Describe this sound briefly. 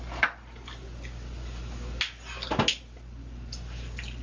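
Snow crab leg shells being cracked by hand and snipped with scissors: irregular sharp cracks and clicks, mixed with close chewing and mouth sounds.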